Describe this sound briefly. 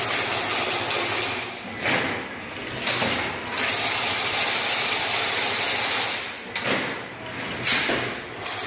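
Automatic chain link fencing machine running through its weaving cycle.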